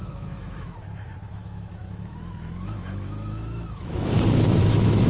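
Motorcycle engine running steadily at low speed. About three and a half seconds in, a loud rush of wind noise on the microphone comes in with a stronger engine drone as the bike picks up speed.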